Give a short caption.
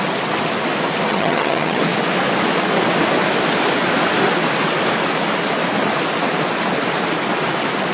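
Shallow rocky stream rushing and splashing over stones, a steady hiss of running water.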